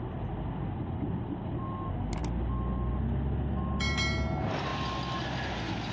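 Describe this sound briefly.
Caterpillar 950E wheel loader's diesel engine working, its pitch rising and falling again and again as it revs through loading and manoeuvring.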